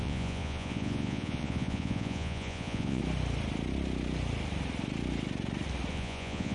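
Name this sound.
motorcycle engine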